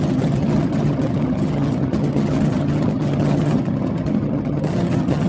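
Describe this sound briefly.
Fireworks display: aerial shells and fountain fireworks going off together in a loud, continuous barrage of rapid bangs and crackling, with no pause.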